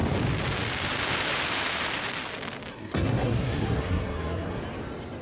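Aerial firework shells bursting overhead: two loud booms about three seconds apart, each followed by a rumble that dies away over a couple of seconds.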